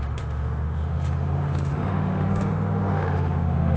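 A vehicle engine running at a steady idle, growing gradually louder, with a few faint clicks over it.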